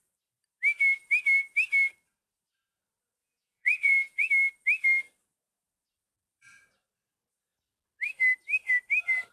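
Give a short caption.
Sharp whistle pips, each a quick rise that settles at one pitch, blown in quick groups of three or four with short pauses between: a person whistling to call puppies.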